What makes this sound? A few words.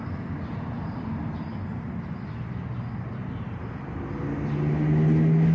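vehicle engine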